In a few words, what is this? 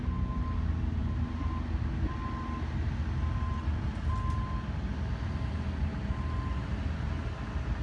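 backup alarm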